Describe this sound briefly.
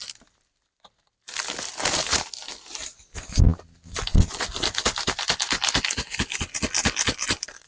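A plastic shipping mailer bag and a jacket being handled and folded for packing.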